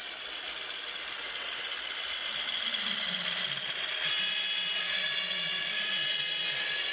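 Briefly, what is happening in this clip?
Large RC scale model fire truck driving slowly past close by.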